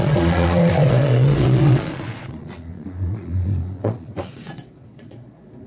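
Eating noisily from a bowl held to the mouth with chopsticks, loud slurping and mouth sounds for about two and a half seconds. Then a few sharp clicks of chopsticks and the bowl on the table, about three and a half to four and a half seconds in.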